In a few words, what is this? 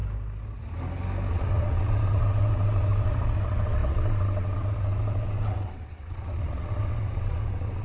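diesel engine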